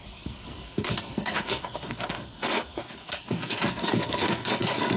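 Thumbscrews being hand-tightened into a ceiling light fixture's ring: a run of irregular small clicks and scrapes, starting about a second in.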